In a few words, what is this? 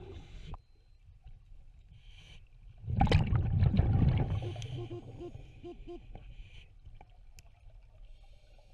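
exhaled bubbles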